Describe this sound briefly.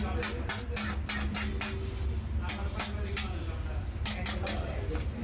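Steel serving spoon scraping and clinking against a large metal pot and a metal plate as rice is dished out: a run of irregular sharp clinks over a steady low hum.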